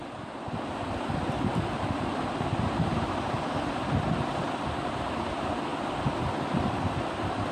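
Steady rushing background noise with a low rumble underneath. It keeps an even level and has no distinct events or tones.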